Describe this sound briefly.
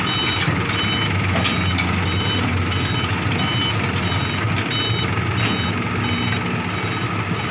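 Dump truck's reversing alarm beeping in a steady, even run as the truck backs into place, over the steady running of diesel engines.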